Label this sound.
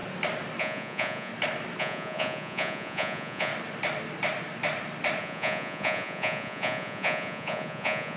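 forklift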